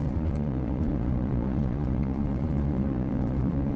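Car driving on a freeway, heard from inside the cabin: a steady low rumble of road and engine noise.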